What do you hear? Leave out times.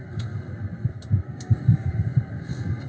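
Steady low rumble of a car engine idling, heard inside the cabin, with scattered rustles and knocks from a phone being handled.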